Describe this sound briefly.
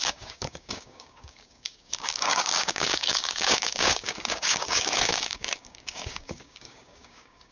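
Trading-card pack wrappers being torn open and crumpled, in three stretches of crinkling and tearing with short pauses between.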